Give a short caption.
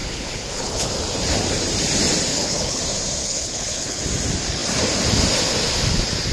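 Sea waves breaking on a pebble beach.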